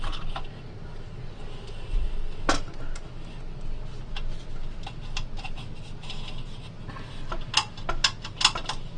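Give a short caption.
Scattered metallic clicks and clinks of a sheet-metal fluorescent light fixture being worked free and lowered from the ceiling.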